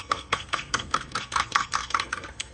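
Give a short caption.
Eggs being beaten in a bowl with a fork.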